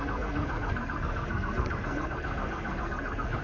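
Car alarm sounding a fast warbling tone that sweeps up and down several times a second, over a steady rushing hiss of heavy rain and floodwater.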